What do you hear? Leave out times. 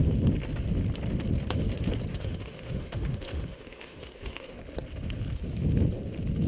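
Mountain bike riding fast down a rough dirt trail: wind rushing over the camera's microphone, mixed with the rattle and knocks of the bike and tyres over gravel and bumps.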